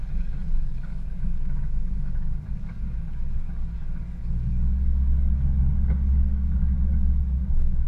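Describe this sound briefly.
A 4x4 driving slowly over a rutted dirt track: a low engine and road rumble with a few faint knocks.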